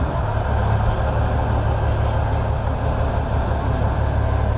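A heavy engine running with a steady, deep rumble, typical of a locomotive engine idling.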